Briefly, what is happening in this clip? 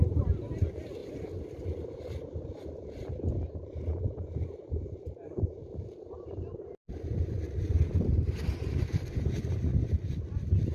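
Steady drone of Balinese kites' bow hummers (guangan) humming in the wind overhead, with gusts of wind buffeting the microphone.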